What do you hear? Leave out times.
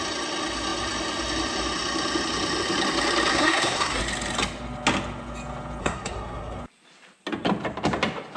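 A bench drill press drilling through a steel angle-iron piece.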